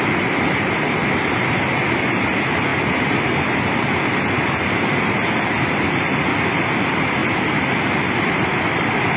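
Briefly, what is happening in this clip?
Thamirabharani river in full flood, fast white water rushing over rocks in a steady loud rush.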